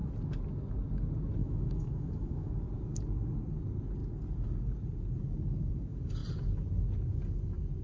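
Steady low rumble of engine and tyre noise heard inside the cabin of an MG Hector SUV driving along a road. A brief rustle comes about six seconds in.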